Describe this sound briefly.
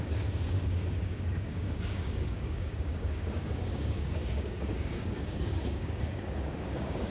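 Freight train cars rolling past at speed: a steady low rumble with wheels clicking over the rail joints.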